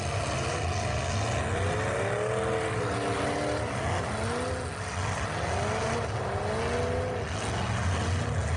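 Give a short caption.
Several demolition derby cars' engines revving up and down over one another as they push and ram, with a few sharp crash impacts among them.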